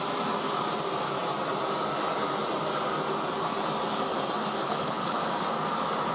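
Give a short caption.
Propane torch burning steadily, its flame held against a fire-proof-coated panel.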